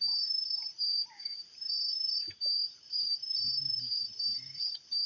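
Night-time chorus of crickets and other insects: a high chirping that comes in short repeated pulses over a steady, even higher whine. Faint low voices murmur about two-thirds of the way through, and there is a brief tap near the end.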